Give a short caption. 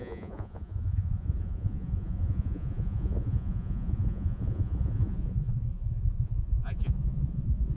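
A vehicle engine pulling through soft dune sand, heard from inside the cab.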